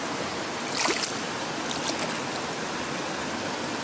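Mountain stream running steadily over boulders, with a brief splash at the water's edge about a second in and a couple of fainter ones shortly after.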